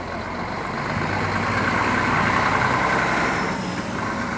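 Coach's diesel engine running, growing louder for a couple of seconds as the bus pulls away, then easing off.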